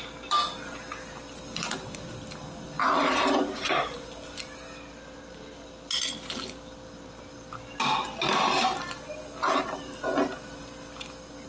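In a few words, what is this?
cookware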